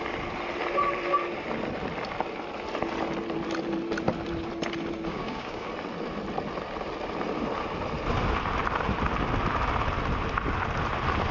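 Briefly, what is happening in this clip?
Wind rushing over the microphone of a camera riding on an electric mountain bike on a rough stony track, with knocks and rattles from the bike as it rolls over rocks.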